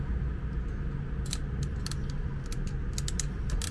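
Sharp small clicks and snips of a red-handled hand tool working the end of an extension-cord conductor, a quick run of them starting about one and a half seconds in, over a steady low hum.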